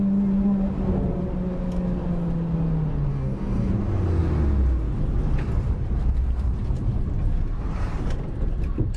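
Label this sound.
car engine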